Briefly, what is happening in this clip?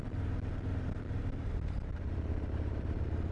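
2017 Harley-Davidson Road Glide Special's Milwaukee-Eight 107 V-twin pulling away from a stop and accelerating.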